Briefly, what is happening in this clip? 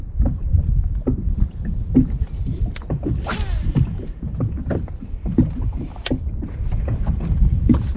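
Water lapping and slapping against a small fishing boat's hull, with wind rumble on the microphone and scattered light knocks.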